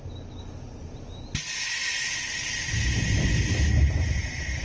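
Aboard a Seibu 2000 series electric train, compressed air suddenly lets out in a loud, steady hiss about one and a half seconds in. About a second later a low rumble rises under it.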